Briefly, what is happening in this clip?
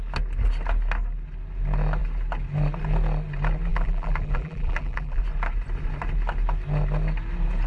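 Side-by-side UTV engine running hard at steady speed over desert sand, its pitch stepping up and down slightly a few times, over a heavy low rumble. Frequent sharp clicks and knocks come through as the machine runs over the bumps.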